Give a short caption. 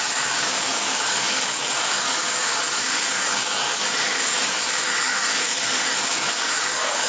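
Spray-welding torch flame hissing steadily as it plays over a cast-iron Ford FE 390 cylinder head during cast-iron spray welding.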